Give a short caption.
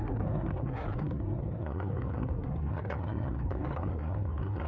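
Loud, overloaded rumble of wind buffeting a moving camera's microphone, with irregular jolts from riding over a rocky dirt trail.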